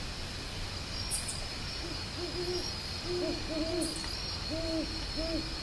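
A series of about eight short, low hoots, starting about one and a half seconds in and coming in small broken groups, from a bird calling at night. A steady high chirring of night insects runs underneath.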